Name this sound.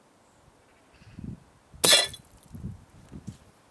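pellet impact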